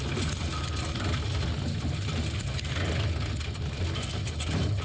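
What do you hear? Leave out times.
Engine running steadily at a constant pitch, with rough crackling noise over it.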